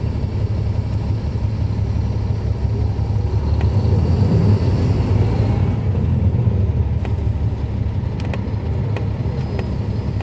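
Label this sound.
bus engine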